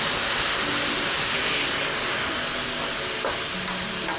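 White wine hissing and sizzling as it hits a hot stainless steel pan of toasted arborio rice and flashes off as steam; the hiss eases a little after about two seconds. Near the end a wooden spoon clicks and scrapes against the pan as the rice is stirred.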